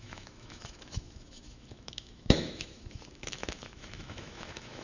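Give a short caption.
Brittle pink-dyed chalk blocks snapped and crushed by hand.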